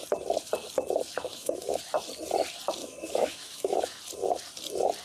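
Soaked urad dal being ground in a hand-turned stone grinder: the cylindrical stone rolls round the stone basin with a rhythmic grinding, about two strokes a second, with sharp clicks of grains cracking under the stone.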